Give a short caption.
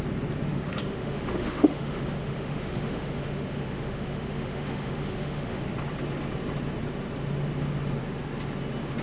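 Ford Bronco crawling slowly over a rough dirt trail: a steady low engine and drivetrain hum.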